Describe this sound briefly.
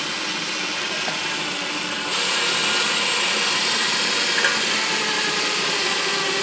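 Ryobi cordless drill running steadily under load, working through a metal mounting bracket into the wall.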